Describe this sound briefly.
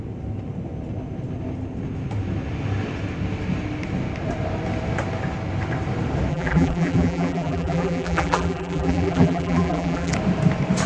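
Train heard from inside a passenger coach as it pulls away and gathers speed.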